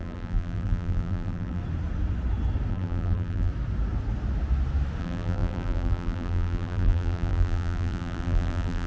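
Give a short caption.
City street traffic.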